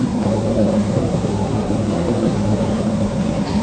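Steady drone of an engine running at an even speed, with a constant low hum.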